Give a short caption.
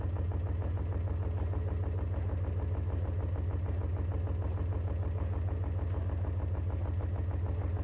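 Hotpoint Ariston Aqualtis washer-dryer drum spinning fast with the door open.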